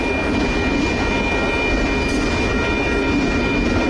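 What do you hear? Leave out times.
Autorack freight cars rolling past at a grade crossing: a steady rumble of steel wheels on rail with scattered clacks. A steady high ringing tone sits over it throughout.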